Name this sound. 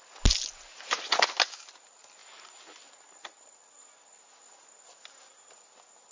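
gunshot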